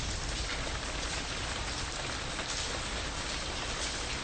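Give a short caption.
Steady rain of a thunderstorm falling.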